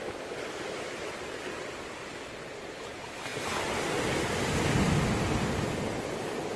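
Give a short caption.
Pacific Ocean surf breaking and washing over the boulders of a rock jetty.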